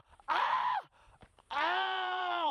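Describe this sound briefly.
A man groaning with his tongue held out of his mouth, reacting to a harvester ant crawling on his tongue.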